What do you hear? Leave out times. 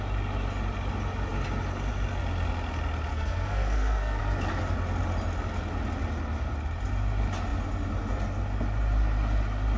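Heavy diesel earthmoving machinery running steadily.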